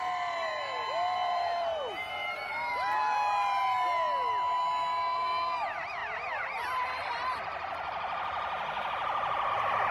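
Several police car sirens sounding at once, overlapping wails that rise, hold and fall. About six seconds in they switch to a fast warbling yelp.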